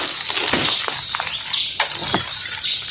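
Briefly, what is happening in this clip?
Footsteps pushing through forest undergrowth, with sharp cracks and rustles of stems and twigs under boots. Behind them a steady high animal call keeps sliding down in pitch in short steps.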